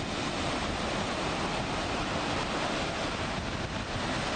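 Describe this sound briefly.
Ocean surf rushing steadily, with wind buffeting the microphone.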